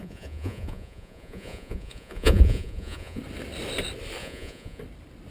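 Wooden bar latch on a plank door being worked and the door pulled open: a few light wooden knocks, one loud wooden thump about two and a half seconds in, then scraping and handling noise.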